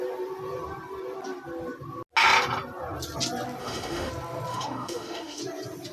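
Stainless-steel ice cream scoop scraping through soft avocado ice cream in a glass bowl, with one sharp clink about halfway through and a few faint clicks after.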